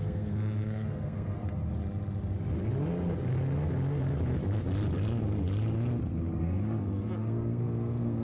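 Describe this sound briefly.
Drift car engines running at high revs, their pitch sweeping up and down as the throttle is worked through the slides.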